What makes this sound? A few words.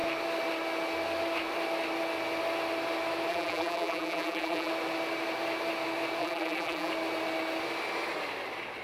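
blender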